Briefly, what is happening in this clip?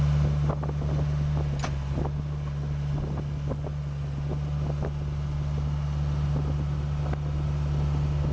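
Bobcat 843 skid steer's Isuzu four-cylinder diesel engine running steadily.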